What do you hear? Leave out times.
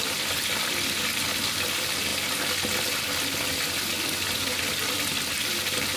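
Whole tilapia frying in hot oil in a pan: a steady sizzle, with a few small pops.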